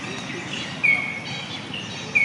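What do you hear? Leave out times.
Birds calling.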